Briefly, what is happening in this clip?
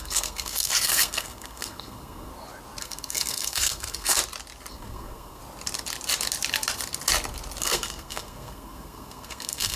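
Foil wrappers of 2023 Upper Deck Goodwin Champions trading-card packs being torn open and crinkled by hand.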